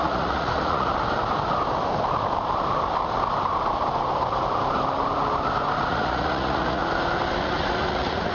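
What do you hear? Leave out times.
Westfield sports car at speed on a wet track, heard onboard: a loud rushing of wind and tyre spray over the engine.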